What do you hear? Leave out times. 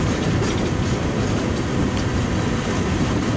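Coal train cars rolling past at close range: a steady rumble of steel wheels on rail with a clickety-clack over the rail joints.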